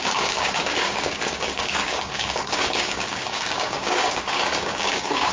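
Thin clear plastic bag crinkling and rustling as hands work it open, a continuous run of crackles.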